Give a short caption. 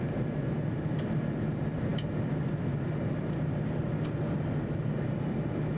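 Steady cabin noise inside an Airbus A350-900 in flight: the Rolls-Royce Trent XWB engines and the airflow around the fuselage make a constant low drone and rushing hiss. A few faint clicks sound over it.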